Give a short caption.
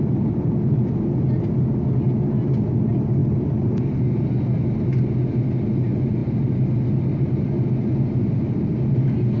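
Airliner cabin noise on final approach: a steady, loud drone of engines and rushing air with a few constant low hum tones, unchanging throughout.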